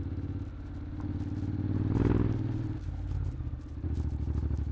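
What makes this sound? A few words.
motorcycle engine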